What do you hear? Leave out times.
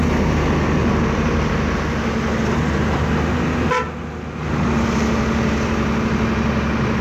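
Caterpillar 320C excavator's diesel engine and hydraulics running steadily while it digs wet mud, a constant pitched drone.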